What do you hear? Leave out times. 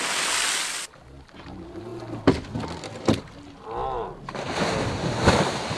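A hooked shark thrashing at the sea surface, throwing up heavy splashing water. The splashing comes in two stretches.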